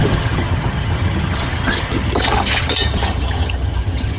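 Sharp metal clicks and scraping from a Massey Ferguson tractor's power steering filter housing being worked loose by hand. The clicks cluster about two to three seconds in, with one sharp click near the three-second mark.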